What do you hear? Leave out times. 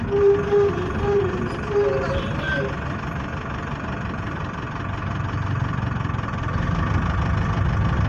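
City road traffic heard from a moving vehicle: engines running steadily.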